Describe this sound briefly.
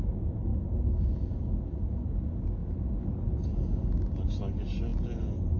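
Steady low road rumble of a car driving at speed, heard from inside the cabin: tyre and road noise with no change in pace.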